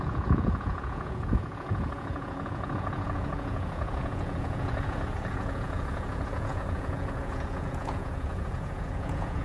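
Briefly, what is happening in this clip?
Scania R580 truck's V8 diesel engine running at low revs as the truck creeps forward.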